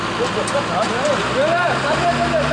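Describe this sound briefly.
Engine of a concrete pump running steadily on a building site, under men's shouted calls.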